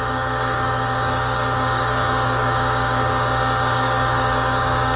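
Steady electrical hum, one unchanging tone with its overtones and no breaks, heard during a smoke test for vacuum leaks while the smoke machine runs.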